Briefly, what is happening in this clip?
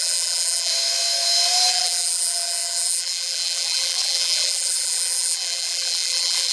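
Narrow vertical belt sander running as small steel tabs are pressed against the belt and ground down.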